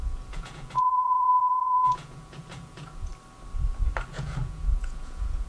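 A steady, pure one-kilohertz bleep tone lasting about a second, edited in so that all other sound drops out while it plays, in the manner of a censor bleep. Low thumps and a few faint clicks of handling come before and after it.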